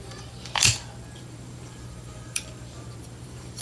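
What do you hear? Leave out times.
Small clicks and knocks of pistol frame parts being handled.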